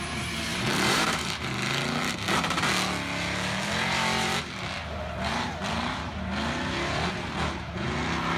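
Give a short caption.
LS V8 engine of a Ford Mustang drift car revving hard.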